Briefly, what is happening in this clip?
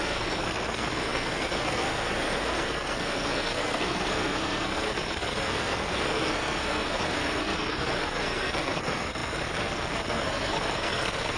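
9 hp go-kart engine running hard, heard from on board the kart, its pitch rising and falling again and again as the kart accelerates out of corners and lifts into them, over a loud steady rush.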